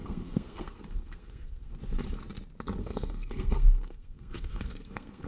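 Camera handling noise: a low rumble with irregular small knocks and scrapes as a handheld camera is moved about. It cuts off suddenly near the end.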